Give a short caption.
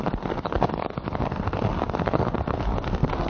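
Storm wind gusting hard on the microphone, mixed with heavy rain and rushing floodwater from a swollen creek, a dense, loud noise.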